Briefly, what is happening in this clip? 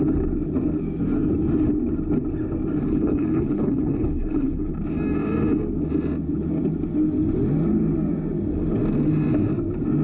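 Ultra4 rock-racing buggy's engine running loudly under load on a rocky trail, revving up and down.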